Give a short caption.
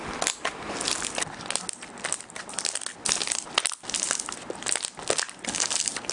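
Hands squishing and pressing a soft slime against a tabletop, giving a dense run of irregular crackling clicks.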